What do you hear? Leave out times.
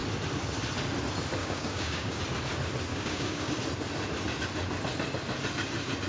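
A train's cars rolling past at close range: a continuous loud rumble of steel wheels on rail, with faint high-pitched wheel squeals now and then.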